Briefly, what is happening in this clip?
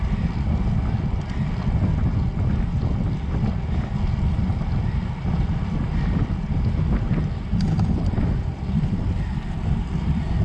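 Wind buffeting the microphone: a loud, steady low rumble that does not let up.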